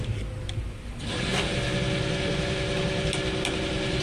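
Fuel dispenser's pump starting about a second in and then running steadily, diesel flowing through the nozzle into a truck's tank, over a low rumble; two short clicks near the end.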